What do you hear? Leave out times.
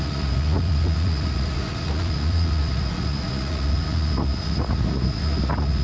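Small boat's engine running steadily under way, a loud low drone with a thin steady high whine over it. Wind buffets the microphone.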